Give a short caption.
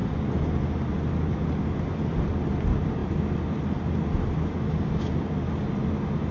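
Airbus A319's jet engines heard from inside the cabin, a steady hum at low taxi power as the airliner taxis out to the runway before its take-off.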